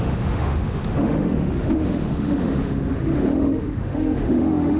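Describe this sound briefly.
Motocross dirt bike engine running hard under race riding, heard close from the rider's helmet camera.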